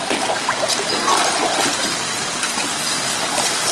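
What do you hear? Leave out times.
Pool water sloshing and splashing as a polar bear cub swims and pushes a plastic bucket about, with scattered short, sharp splashes throughout.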